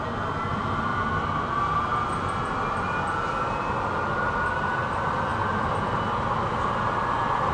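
Tram running along the track: a steady rumble of wheels on rails with a whine from the electric drive that rises slowly in pitch.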